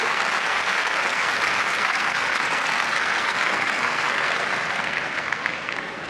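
Large stadium crowd applauding, a dense steady clapping that begins suddenly and dies away toward the end.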